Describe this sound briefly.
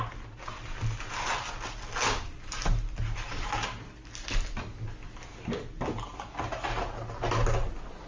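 Cardboard hobby box being opened and its wrapped trading-card packs pulled out and set down on a desk mat.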